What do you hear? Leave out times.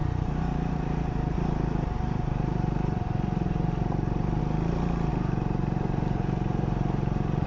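Triumph Speed 400's single-cylinder engine running under way, its pitch rising and falling with throttle, mixed with steady wind and tyre noise.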